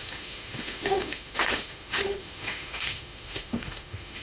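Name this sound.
animal call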